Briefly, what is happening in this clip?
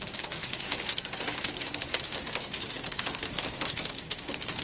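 Fishing boat under way on open sea: a steady low engine drone beneath a dense, even rush of sea wash and spray, with rapid fine clicking and slapping throughout.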